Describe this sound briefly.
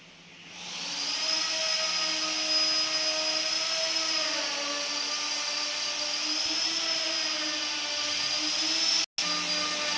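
Electric motor-driven machine running steadily with a whine that wavers slightly in pitch.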